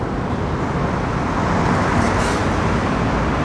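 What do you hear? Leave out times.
Steady rush of road traffic noise, with a few faint clicks.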